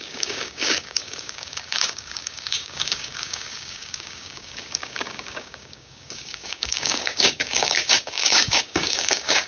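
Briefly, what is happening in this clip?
Hands squeezing, stretching and folding a large mass of glossy pink slime.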